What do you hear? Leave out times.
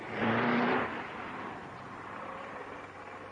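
Road vehicles passing by, heard as three swells of engine and tyre noise.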